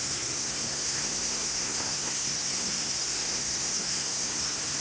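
A steady high-pitched hiss that holds at one level throughout, with no clear events in it.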